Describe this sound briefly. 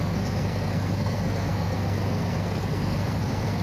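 Passenger speedboat's engine running steadily at cruising speed, a loud low drone under a steady rush of wind and water.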